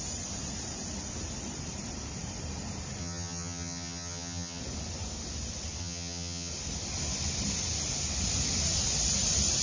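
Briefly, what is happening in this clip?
Double-headed LMS Black 5 steam locomotives and their train passing.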